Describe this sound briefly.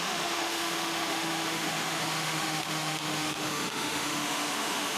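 Wooden-clog copying lathes and shaping machines running.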